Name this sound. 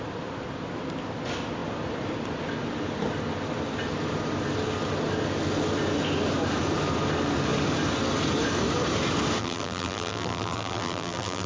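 diesel locomotive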